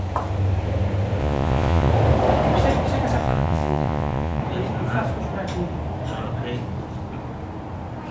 Rua de Santo Espirito, Angra do Heroísmo, Portugal - Reconstruindo a Rua Santo Espírito
Angra do Heroismo is a city whose urban layout was established in the Renaissance at the time of the Discoveries. The layout of the streets is paved as a tradition of urbanization. Here you can hear the sound of the repair of one of the sections of the Rua Santo Espírito. Recorded with Zoom Hn4 Pro.
12 July 2019, 10:00